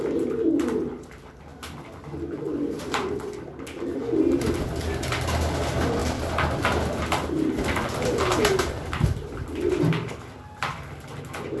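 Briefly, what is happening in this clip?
Several domestic pigeons cooing over and over, their low throaty calls overlapping, mixed with scattered sharp clicks.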